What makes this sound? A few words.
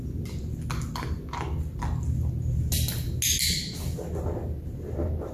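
clicks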